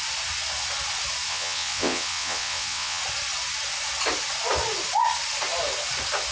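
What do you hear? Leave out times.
Electric coil stovetop being wiped down by hand: a few sharp knocks and clatters against the burners, over a steady hiss.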